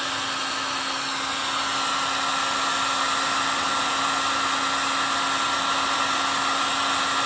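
Heat gun blowing steadily, with a constant hum and a thin whine over the rushing air, as it shrinks heat-shrink tubing onto a heavy red battery cable lug.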